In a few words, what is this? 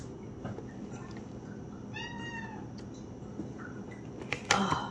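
cat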